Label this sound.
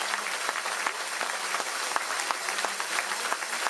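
crowd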